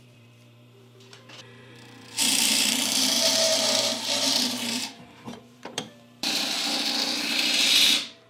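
Small electric spindle motor running twice, each time for about two seconds, spinning a bamboo fishing rod section held in its chuck while the rod turns in the craftsman's grip, with a few light knocks between the runs.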